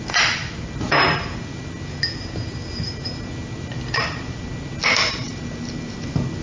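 Anodized aluminium side panels of a 4x5 sheet-film carrier snapping onto the film gate, pulled in by strong neodymium magnets: a series of about six sharp metallic clicks, a couple with a brief high ring.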